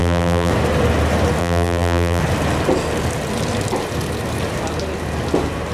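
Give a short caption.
Running noise of a slow-moving Indian Railways passenger train heard from a coach doorway: a steady rumble and rail noise with a pulsing low hum.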